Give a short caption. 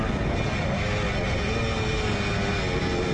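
1981 Suzuki PE250's single-cylinder two-stroke engine running hard under a rider, its pitch climbing as it accelerates and dropping back again, several times over.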